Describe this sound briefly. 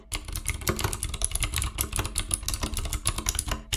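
Rapid typing on a computer keyboard: a quick run of key clicks.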